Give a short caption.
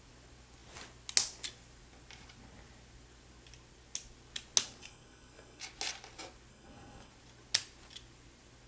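Small plastic Lego bricks clicking and clacking as pieces are picked from a pile and snapped onto a model, in irregular separate clicks, some much louder than others. A faint steady low hum runs underneath.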